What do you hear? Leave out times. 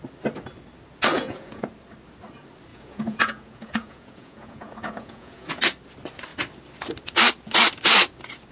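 Scattered metallic clicks, taps and clatters of a small hand key and rotor bolts as the bolts holding a bicycle disc brake rotor to the hub are worked loose.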